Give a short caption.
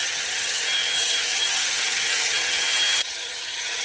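Hot-air brush running steadily: a loud hiss of blown air with a faint high whine from its motor.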